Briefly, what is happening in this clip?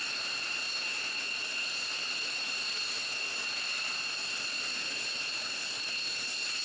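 F-15J fighter's twin F100 turbofan engines running steadily at ground idle: a loud, unchanging high whine over a jet rush.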